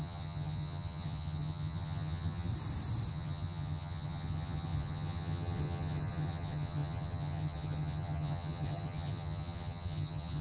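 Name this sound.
bird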